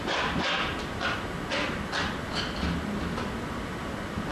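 Palette knife scraping thick acrylic paint across a stretched canvas in short strokes, about seven brief scrapes, most of them in the first half, over a steady background hiss.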